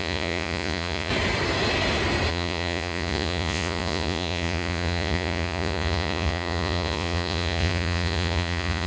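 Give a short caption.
Florida East Coast Railway mixed freight cars rolling past close by: a loud, steady rumble of steel wheels on the rails, with a thin, steady high squeal from the wheels running through it.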